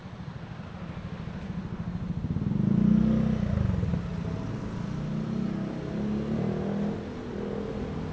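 Motor scooters and a car running past close by in a narrow lane, loudest about two and a half seconds in as a scooter goes by, with more scooter engines running after it.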